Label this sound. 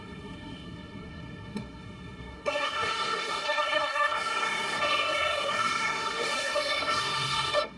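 fire engine siren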